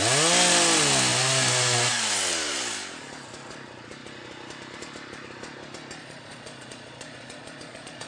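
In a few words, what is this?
chainsaw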